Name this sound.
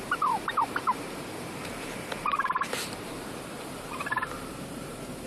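wild turkey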